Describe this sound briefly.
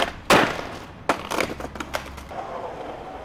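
Skateboarding at a metal handrail: wheels rolling on pavement, sharp tail pops and the board clattering and slamming on the ground, with stretches of the trucks grinding along the steel rail.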